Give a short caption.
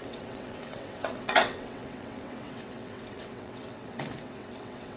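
Wooden spoon stirring and scraping a thick roux-and-stock paste in a stainless steel saucepan.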